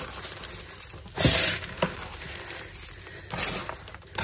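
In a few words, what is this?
gym chalk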